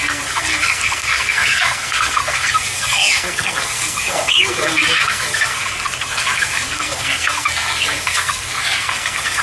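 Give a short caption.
A house full of Cobb-500 broiler chickens, dense and continuous chirping and clucking, over a steady low hum.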